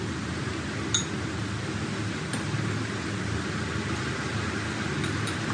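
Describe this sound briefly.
Flour-dusted potato sticks deep-frying in hot oil in a wok, a steady sizzling hiss that grows slowly as more pieces go in. A few sharp clicks and knocks sound over it.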